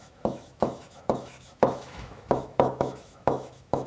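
Stylus writing on a tablet: about ten short, sharp taps and scrapes as letters are written, over a faint steady hum.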